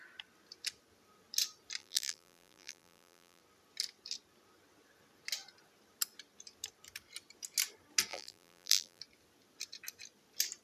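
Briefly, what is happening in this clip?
Light, scattered clicks and small knocks of hard plastic toy train wagons being handled and set down on a tabletop.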